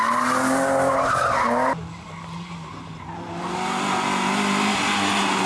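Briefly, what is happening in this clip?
Cars drifting on tarmac: engines revving up and down while the tyres squeal in a wavering high tone, in several clips joined by abrupt cuts. The drifting cars include BMW 3 Series (E36) saloons and a Compact.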